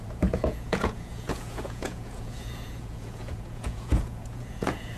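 Scattered light taps and knocks of card boxes being handled on a tabletop, a cluster in the first second and the loudest knock about four seconds in, over a low steady hum.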